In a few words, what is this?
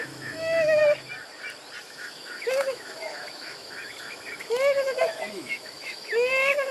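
duck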